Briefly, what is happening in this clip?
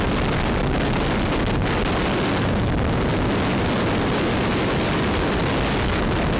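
Motorboat running under way, with heavy wind blasting across the phone's microphone; loud and steady throughout.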